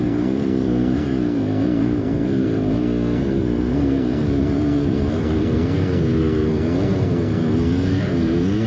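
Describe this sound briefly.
2019 KTM 300 XC two-stroke single-cylinder dirt bike engine revving hard under load on a steep, loose hill climb, its revs rising and falling over and over as the throttle is worked and the loose ground gives way.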